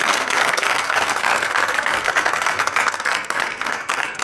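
Studio audience applauding: dense clapping that thins out and grows quieter toward the end.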